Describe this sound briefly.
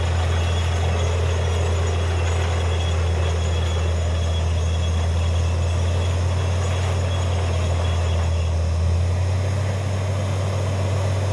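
Truck-mounted borewell drilling rig running steadily while drilling: a loud, low engine hum over an even rushing hiss of air and muddy slurry blowing out of the borehole.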